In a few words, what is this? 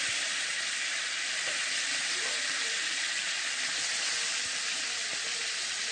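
frying meat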